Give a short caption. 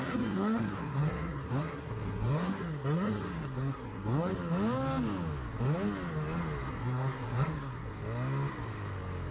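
Snowmobile engine revving hard over and over in quick rises and falls as it is ridden through deep powder snow.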